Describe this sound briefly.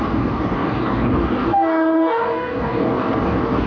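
KiwiRail diesel-electric locomotive passing at a level crossing, its engine and wheels making a steady rumble.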